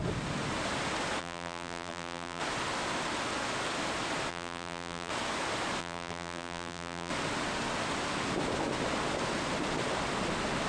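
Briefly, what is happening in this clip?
Steady heavy rain with rolling thunder.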